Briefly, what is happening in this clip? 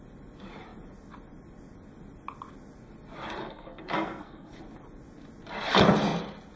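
A 32 lb pile-driver block is hauled up its steel guide rods with a rope, rubbing and scraping as it goes.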